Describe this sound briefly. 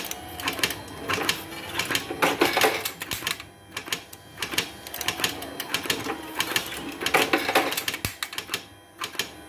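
Home-built automatic cigarette-making machine with a revolver cylinder running as it fills filter tubes with moist kretek tobacco.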